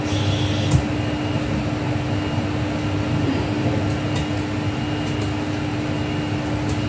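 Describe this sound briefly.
A steady mechanical hum with one constant tone runs throughout.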